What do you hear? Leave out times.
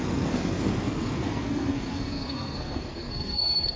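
Electric locomotive-hauled passenger train, MÁV 433 187, running into a station.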